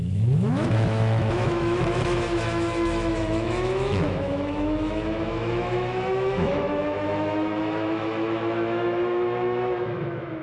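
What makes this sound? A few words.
car engine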